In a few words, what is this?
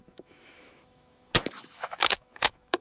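rifle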